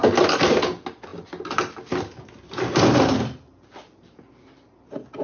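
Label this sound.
handling noise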